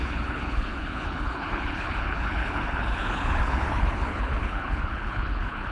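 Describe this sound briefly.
Busy road traffic: a continuous wash of cars and trucks going by, swelling each time a vehicle passes close.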